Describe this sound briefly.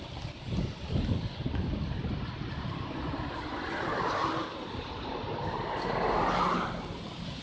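Mercedes-Benz O530 Citaro facelift city bus driving in the street.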